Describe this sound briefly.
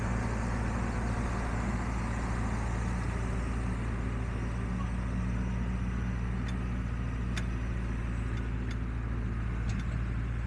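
John Deere 6175M tractor's six-cylinder diesel engine running at a steady low speed, a constant low hum.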